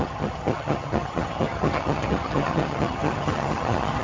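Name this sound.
steam train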